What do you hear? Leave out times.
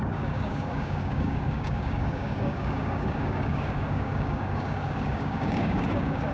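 Ikarus 280.02 articulated bus's six-cylinder diesel running steadily as the bus pulls slowly past and turns.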